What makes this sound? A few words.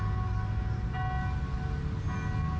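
bell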